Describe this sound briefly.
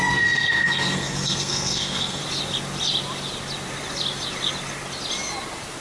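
Birds chirping and calling in quick high twitters and a few gliding notes, over a low steady hum.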